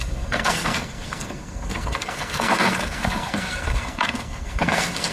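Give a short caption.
Lengths of bamboo pole knocking and clattering against each other as they are picked up from a pile and handled, in irregular knocks.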